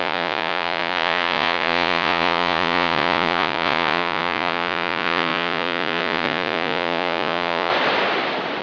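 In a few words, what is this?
ocean waves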